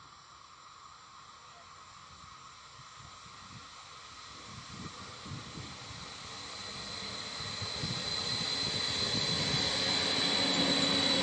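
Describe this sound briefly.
Electric passenger train passing slowly: an ÖBB Eurocity hauled by a Siemens Taurus (Rh 1216) locomotive.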